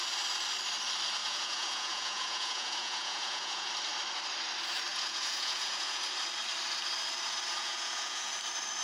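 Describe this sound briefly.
Steady high-pitched mechanical whirr of a bus's engine and drivetrain, heard from inside the passenger cabin, with a whine that slowly rises and falls in pitch several times.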